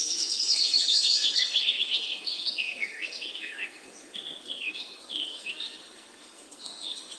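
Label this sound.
songbird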